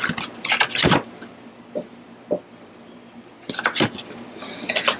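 Scattered light clicks in small clusters, about a second in and again near four seconds, with a few single clicks between.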